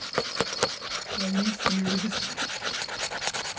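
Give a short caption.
Scratch-off lottery ticket being scraped: quick, irregular rasping strokes across the coated play area, with a few brief low hums in between.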